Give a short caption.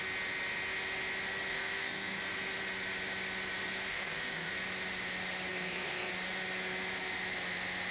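Motor and propeller of a radio-controlled flying wing running steadily in flight, heard close up from on board: a steady hum and a high whine over loud rushing noise.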